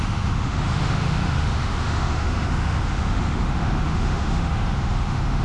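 Steady low rumble of motor vehicle engines amid busy street noise.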